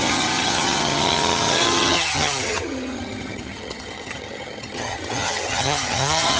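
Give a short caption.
Two-stroke chainsaw running at high revs while cutting a tree.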